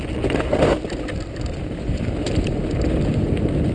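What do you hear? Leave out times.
Mountain bike rolling fast down a loose gravel trail: the tyres rumble and crunch over stones and the bike rattles, heard muffled. A few sharp knocks from bumps.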